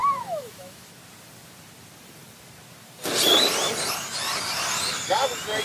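Pair of RC drag cars making a pass: a sudden burst of high-pitched motor whine and tyre noise starts about three seconds in and carries on. There is a short falling vocal sound near the start.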